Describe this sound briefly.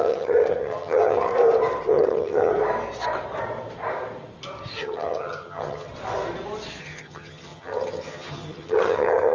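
Dog barking and whining in repeated bouts, some whines sliding down in pitch.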